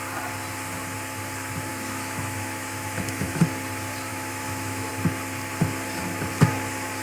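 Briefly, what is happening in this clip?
Steady low electrical hum made of several steady tones, with a few faint scattered clicks.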